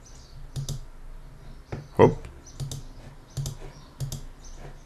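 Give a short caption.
Computer mouse and keyboard clicking at an irregular pace.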